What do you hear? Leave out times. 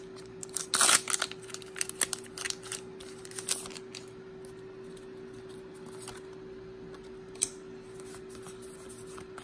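Foil Pokémon booster pack wrapper being opened and crinkled.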